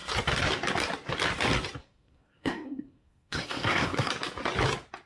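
Paper and packaging rustling and crinkling as items are handled and unwrapped. It comes in two longer bursts of crackle with a short crackle between them.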